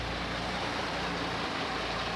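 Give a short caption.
Large diesel truck engine idling steadily.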